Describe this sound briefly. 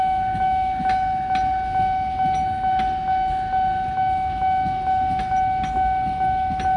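A level crossing warning alarm sounds one steady high tone without a break.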